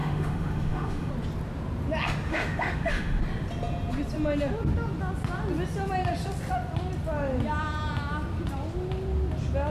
kids playing football in a fenced area. comeniuzplatz, friederichshain, berlin. recorded with zoom 4hn - normalized.
the weather is beautiful.